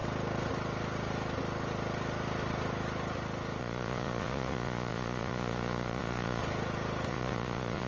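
Briggs & Stratton 18.5 hp lawn tractor engine running steadily at idle, with a brief stumble every second or so at uneven spacing: it runs rough.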